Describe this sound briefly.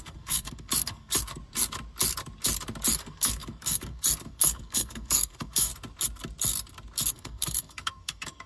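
Ratchet wrench clicking in quick runs as hex bolts holding a steering wheel are backed out.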